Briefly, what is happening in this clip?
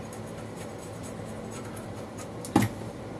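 Kitchen tap running into a sink as something is washed under it.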